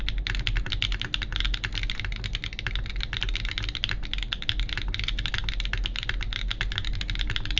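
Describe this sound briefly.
Continuous typing on a Mode Loop TKL mechanical keyboard with stock-lubed Obscura switches, a carbon fiber plate and GMK keycaps.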